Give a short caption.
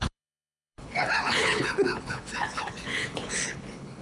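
People laughing and giggling in bouts, with sharp slapping sounds of a hand patting a cat's back.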